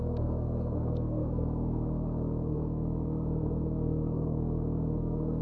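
Lynx Commander snowmobile engine easing off the throttle, then idling steadily as the sled stands. Near the end it is switched off and dies away.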